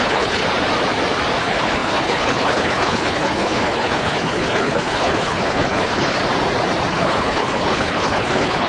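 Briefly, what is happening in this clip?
Clear, shallow mountain river rushing over stones and between boulders in small rapids.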